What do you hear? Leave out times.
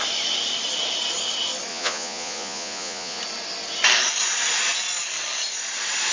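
Power tools working hardwood.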